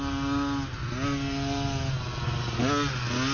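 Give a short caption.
Mini dirt bike engines revving hard as riders climb past.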